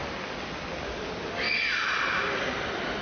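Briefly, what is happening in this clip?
A train approaching along the station tracks over a steady background rumble.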